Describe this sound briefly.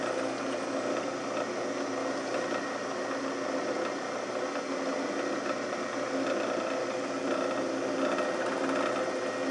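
Drill press switched on and running steadily while its countersink bit with pilot drill bores screw holes into a wooden block.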